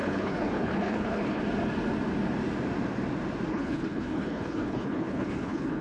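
Steady road noise inside a moving car's cabin: tyre and engine hum while driving at low speed along a city street.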